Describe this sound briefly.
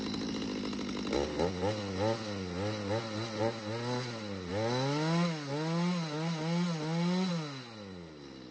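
Stihl 021 two-stroke chainsaw engine running steadily.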